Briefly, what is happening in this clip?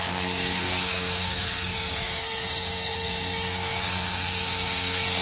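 Blade 450X electric RC helicopter running: a steady high motor whine over the buzz of the spinning rotor, growing louder as it comes down and lands on the grass.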